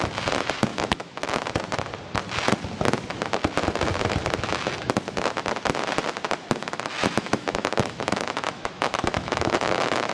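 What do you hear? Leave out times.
Aerial fireworks display: dense, rapid crackling from many small pops as crackling stars burst overhead.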